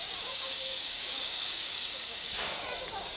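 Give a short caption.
Steam locomotive standing at the platform, venting steam with a loud, steady hiss.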